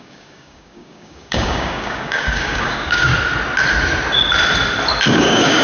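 Table tennis rally: the celluloid ball clicking off bats and table in quick succession, each hit ringing briefly. The hits begin about one and a half seconds in.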